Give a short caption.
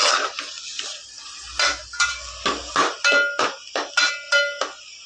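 Grated bottle gourd sizzling as it fries in hot desi ghee in a pot, its water cooking off, with a spoon scraping and knocking against the pot as it is stirred. In the latter part the sizzling dies away, leaving a run of sharp spoon clicks and clinks on the pot.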